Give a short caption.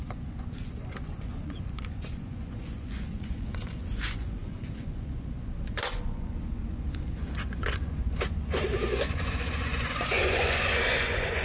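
Scattered sharp clicks and knocks of a vintage Matchbox toy helicopter's plastic parts being handled, over a steady low rumble.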